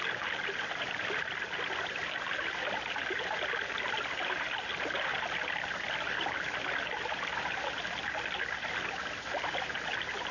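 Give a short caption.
River water running and trickling in a shallow stream.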